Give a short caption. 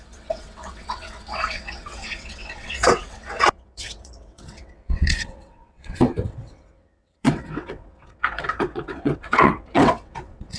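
Water splashing and dripping in a stainless-steel sink as gloved hands wash and scrub raw crabs, with scattered small knocks and clicks.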